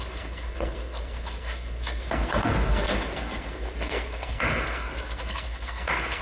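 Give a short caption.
A small wheel-detailing brush scrubbing a foam-covered spoked wheel rim, a faint rubbing sound broken by irregular clicks and taps where the brush knocks against the spokes.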